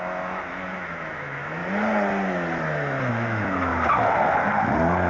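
Rally car's engine revving hard as the car approaches, getting louder, its note climbing and dropping with gear changes and lifting off for a bend. The tyres squeal briefly around three and a half to four and a half seconds in.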